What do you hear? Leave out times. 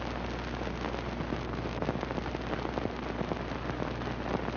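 Crackle and hiss of a worn old film print's soundtrack over a steady low hum.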